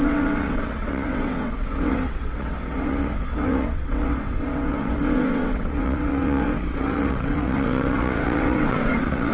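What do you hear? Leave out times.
Dirt bike engine revving hard, its pitch climbing and dropping again and again as the rider works through the gears on a sandy uphill trail, with the odd knock from the bike over the rough ground.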